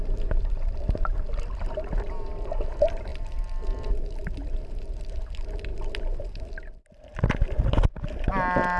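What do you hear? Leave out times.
Underwater sound through a submerged camera: a steady, muffled water rush with many scattered clicks and crackles.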